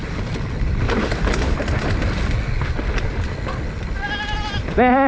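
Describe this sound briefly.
Steady low rumble of wind and tyres on the mic of a mountain bike riding a dirt trail.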